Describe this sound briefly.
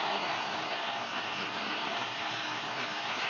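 Off-road 4x4's engine running steadily while the vehicle sits in deep mud.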